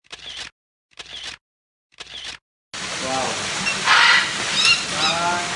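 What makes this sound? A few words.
parrot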